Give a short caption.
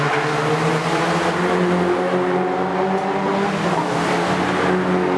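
A pack of Toyota Vios Challenge racecars accelerating hard away from the race start and streaming past. Their engines rev up through the gears in many overlapping rising notes that fall back at each upshift.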